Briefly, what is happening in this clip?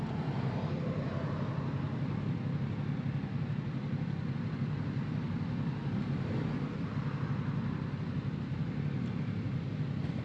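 2022 Yamaha MT-07's parallel-twin engine running through a full Akrapovic exhaust while riding, held at a fairly steady pace without big revs, with wind noise on the helmet-cam microphone.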